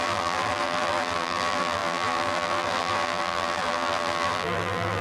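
Steady machine whir with a constant hum. It changes abruptly near the end, when most of the high hiss drops away.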